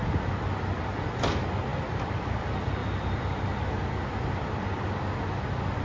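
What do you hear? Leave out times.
JR Shikoku 2700 series diesel railcar standing with its engine idling: a steady low rumble.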